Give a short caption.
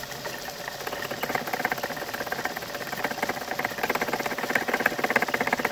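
Metalworking lathe running with a high-speed-steel tool fed slowly through an interrupted cut across a facemill arbour's drive keys: a steady machine hum with the tool knocking as it meets the keys.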